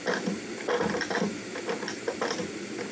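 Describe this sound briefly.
Irregular clicks and light knocks from a pneumatic nail gun and wooden siding boards being handled.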